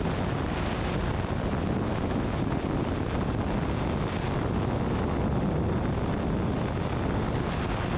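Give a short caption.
Microlight trike's pusher engine and propeller running steadily in cruising flight, mixed with heavy wind rush on the wing-mounted microphone.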